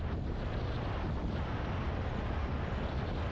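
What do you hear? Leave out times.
Dual-sport motorcycle engine running steadily at cruising speed on a gravel road, with wind rushing over the microphone and tyres on loose gravel.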